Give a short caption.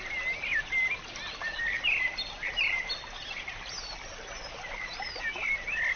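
Birds chirping.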